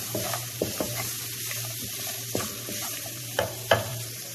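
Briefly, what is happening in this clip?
Chopped onion, green chilli, carrot and green gram sizzling in a nonstick wok while a wooden spatula stirs and scrapes them.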